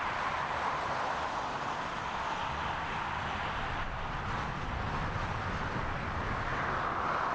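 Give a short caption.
Jet engines of twin-engine airliners on low final approach, a loud, steady noise that swells and eases as aircraft pass.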